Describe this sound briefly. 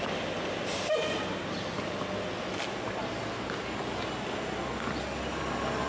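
Street traffic outdoors.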